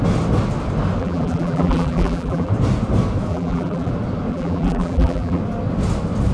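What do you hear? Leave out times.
Tram running along its rails: a steady low rumble of wheels and running gear, with scattered short clicks and knocks from the wheels passing over rail joints and track pieces.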